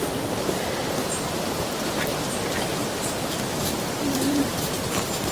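Alpaca giving one short, soft, low hum about three quarters of the way through, over a steady faint hiss with a few light clicks.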